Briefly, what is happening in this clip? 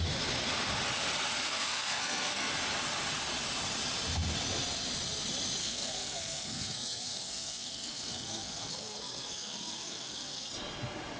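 Steam locomotive letting off steam.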